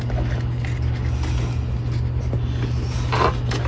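Light rustling, scraping and small clicks of hands twisting and handling headlight wiring behind a plastic headlight bracket, with one louder rustle about three and a half seconds in, over a steady low hum.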